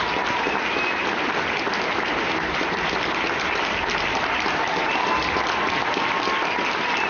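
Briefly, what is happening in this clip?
Theatre audience applauding a curtain call: dense, steady clapping from many hands.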